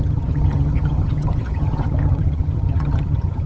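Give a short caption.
Small aluminium fishing boat's motor running steadily while trolling: a low rumble with a faint steady hum on top, and a few small clicks of handling.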